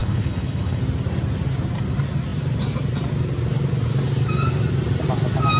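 A steady low engine rumble runs throughout, with two short high-pitched squeaks near the end.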